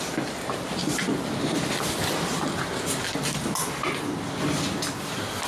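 Footsteps on a floor strewn with rubble and litter: irregular crunches, scrapes and clicks, the sharpest about three and a half seconds in.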